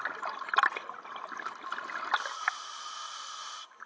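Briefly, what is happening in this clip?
Scuba diver breathing underwater through a regulator: each inhalation is a short hiss.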